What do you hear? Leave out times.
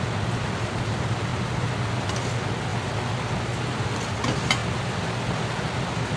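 Steady background hiss with a low hum, broken by a few light clicks.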